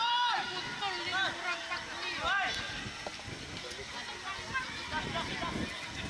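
Shouted calls from players and onlookers at an outdoor football match, loudest right at the start and again about two and a half seconds in, over lower scattered voices.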